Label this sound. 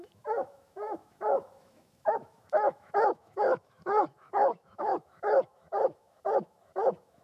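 dog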